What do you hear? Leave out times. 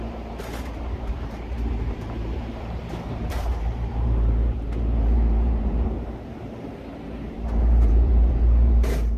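Steady mechanical hum of running rooftop refrigeration condenser equipment, with a low rumble that swells and fades.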